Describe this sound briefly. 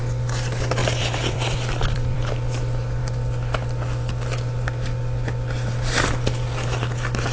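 Paper dollar bills rustling and crinkling as they are pulled out of a clear plastic binder pocket and leafed through by hand, with a few sharper snaps. A steady low hum runs underneath.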